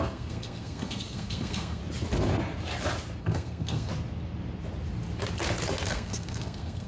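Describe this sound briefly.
A plastic-wrapped cardboard moving box being handled and shifted.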